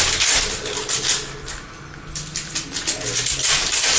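Glossy Panini Mosaic basketball cards being flicked through and laid onto a stack by hand: a series of short card slaps and rustles, loudest just after the start and again near the end.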